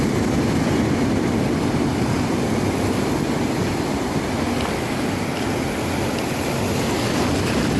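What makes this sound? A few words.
ocean waves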